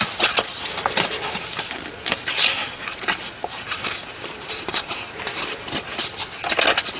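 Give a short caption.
Origami paper crinkling and crackling as fingers fold and crease it, in quick irregular crackles with a few sharper snaps.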